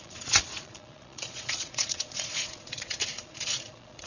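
Small clear plastic bags of diamond-painting drills crinkling and rattling as they are handled and tossed onto a table, with a louder knock about half a second in.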